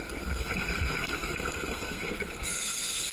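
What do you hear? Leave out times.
Scuba diver breathing through a regulator, heard underwater.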